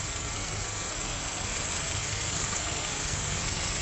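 Honda Mobilio's engine idling: a steady low hum that does not change.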